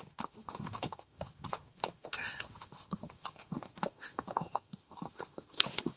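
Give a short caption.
Hooves of a ridden horse clip-clopping at an uneven walk on a stony dirt trail, a quick irregular run of knocks.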